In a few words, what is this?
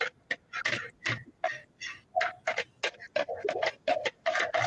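whisk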